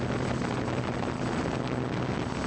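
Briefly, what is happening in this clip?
Multirotor drone's motors and propellers humming steadily right by its on-board camera microphone, mixed with wind noise.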